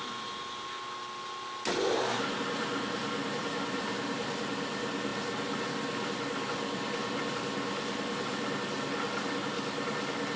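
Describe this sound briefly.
South Bend 10L metal lathe running under power with a steady whine and hum.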